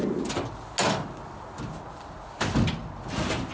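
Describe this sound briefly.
Homemade plywood sled deck on treated-lumber runners being pulled out of a pickup truck bed.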